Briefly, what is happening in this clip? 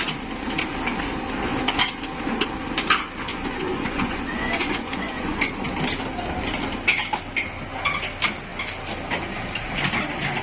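Mini crawler excavator driving down off a truck bed over steel loading ramps: its steel tracks clank and knock irregularly against the bed and ramps, with its engine running steadily underneath.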